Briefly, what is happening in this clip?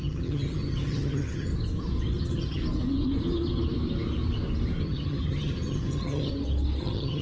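Birds chirping now and then over a steady low background rumble.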